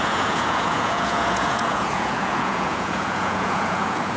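Road traffic: cars passing with steady tyre and engine noise, one going by and fading about two seconds in.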